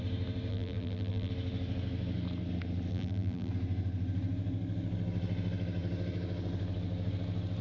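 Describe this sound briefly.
1986 GMC Sierra pickup's engine idling steadily, its exhaust note coming through Flowtech headers, 2.5-inch pipe and a Flowmaster Super 44 muffler.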